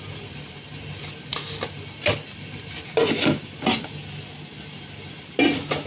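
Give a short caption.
Utensil knocking and clinking against a cooking pot of coconut-milk curry: about nine irregular knocks.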